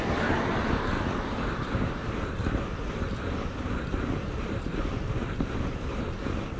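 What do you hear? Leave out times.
Steady wind rush buffeting the microphone of a cyclist riding on the road.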